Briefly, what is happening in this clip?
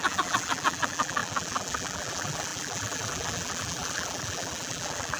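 Water gushing from the outlet pipe of an engine-driven irrigation pump, over the steady running of the pump's engine.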